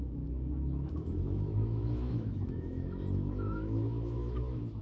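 Low, steady drone of a motor vehicle's engine running nearby, with a few short high chirps in the second half.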